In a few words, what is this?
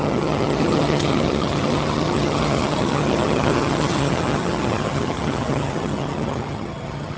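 waves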